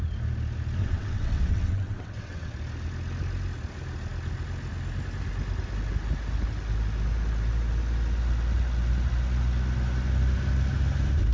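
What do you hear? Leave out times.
RC-converted Bruder Land Rover Defender model driving with a steady, low, engine-like drone that rises and falls.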